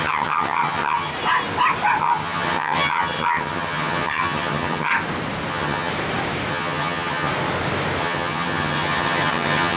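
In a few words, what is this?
dog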